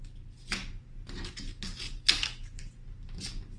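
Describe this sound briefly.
Paper cut-outs crinkling and tapping as they are handled and pressed onto an easel board, in irregular short rustles with a few sharper taps, over a low steady hum.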